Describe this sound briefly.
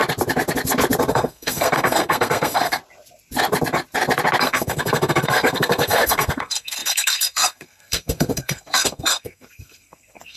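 Stone pestle grinding coriander seeds against a flat volcanic-stone mortar (cobek and ulekan), a rapid gritty scraping and crunching.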